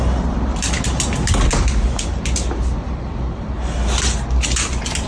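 Dogs' claws clicking irregularly on a hard wooden floor as two bully dogs shift about, with a duller thump about one and a half seconds in.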